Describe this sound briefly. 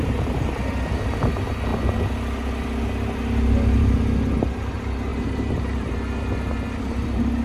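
Power targa roof mechanism of a 2019 Porsche 911 Targa 4 GTS running through its opening cycle.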